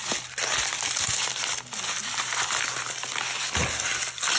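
Mailer envelope being torn open and crumpled by hand: irregular crinkling and tearing, with a louder rip near the end.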